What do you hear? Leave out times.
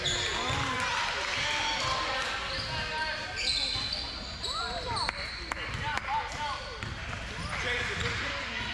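Youth basketball game in a gym: a basketball bouncing on the hardwood court, sneakers squeaking, and indistinct voices of players and onlookers carrying through the echoing hall.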